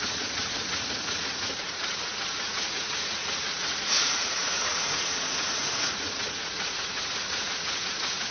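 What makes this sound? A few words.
pneumatic engine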